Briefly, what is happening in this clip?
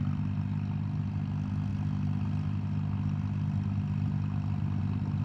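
Tractor diesel engine running steadily as it pulls a plough through the ground.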